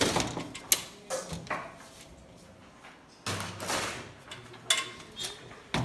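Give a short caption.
Steel desktop PC case being handled and opened: a series of scrapes, clanks and knocks as the side panel is slid off and the tower is laid on its side.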